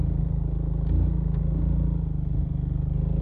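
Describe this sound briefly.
Suzuki Smash Revo's small single-cylinder four-stroke engine running under load, pulling up a steep rocky dirt slope on a small 14/34 sprocket set. A few light ticks come through over the steady engine sound.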